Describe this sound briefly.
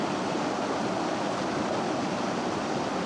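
The Vydra river rushing over rocks: a steady, unbroken rush of fast-flowing water.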